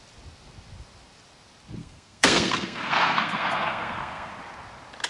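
A single shot from a 1918 Gewehr 98 Mauser rifle in 8x57mm, about two and a half seconds in, its sharp report followed by an echo that fades over the next couple of seconds.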